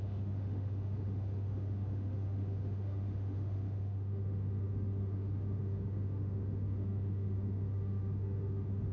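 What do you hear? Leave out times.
Cabin noise of an ATR 72-600 turboprop in cruise: a loud, steady, deep drone from its propellers and engines that holds one pitch throughout, over an even rush of air noise.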